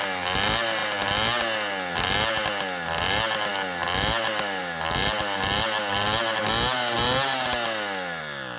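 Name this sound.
motorized bicycle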